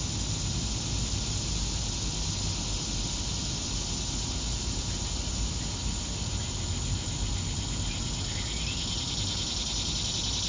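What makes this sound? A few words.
insects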